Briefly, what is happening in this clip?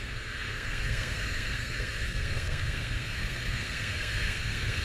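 Surf breaking and washing up a gravel beach, with wind rumbling on the microphone.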